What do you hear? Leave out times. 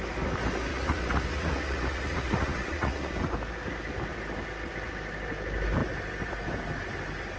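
Mahindra MM540 jeep's engine running with road noise while driving, heard from inside the cab.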